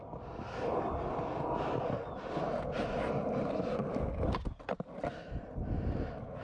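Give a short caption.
Skateboard wheels rolling on smooth concrete, a steady rumble that swells and fades, broken again and again by sharp clacks of the board striking the ground.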